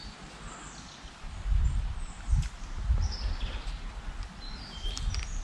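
Irregular low rumbling on the microphone, loudest from about one and a half seconds in, with a few short, high bird chirps over it.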